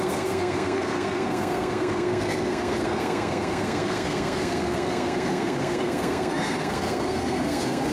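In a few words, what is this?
electric locomotive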